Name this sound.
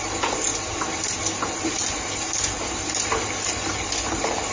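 knife cutting carrot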